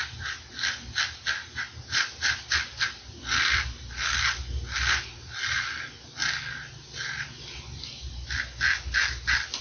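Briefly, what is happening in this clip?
Merkur 34C double-edge safety razor with a Voskhod blade cutting two days' stubble through lather.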